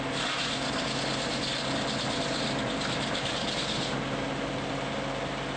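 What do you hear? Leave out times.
Antique sawmill running with its 42-inch circular saw blade spinning: a loud, steady machine hum.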